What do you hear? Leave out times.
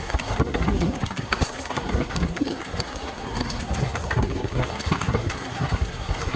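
Mountain bike ridden fast down a rocky, loose-stone trail: the tyres crunch over gravel and the bike rattles and clatters over the bumps, with a constant deep rush of wind on the microphone.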